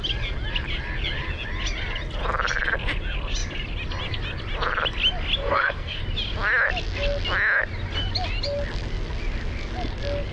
Moorlinse, Kleine Wiltbergstraße, Berlin Buch - evening chorus of water birds and frogs
frogs and birds at Moorlinse pond, Berlin Buch, remarkable call of a Red-necked grebe (Podiceps grisegena, Rothalstaucher) at 3:45, furtherEurasian reed warbler (Acrocephalus scirpaceus Teichrohrsänger) and Great reed warbler(Acrocephalus arundinaceus, Drosselrohrsänger), among others
What sounds like fading is me moving the Telinga dish left and right here and there.
(SD702, Telinga Pro8MK2)
Berlin, Germany, 8 May